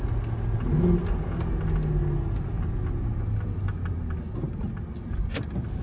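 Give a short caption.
Jaguar XKR's supercharged V8 and tyre noise heard from inside the cabin on the move. The engine note rises and falls as the car speeds up and slows, with scattered light clicks.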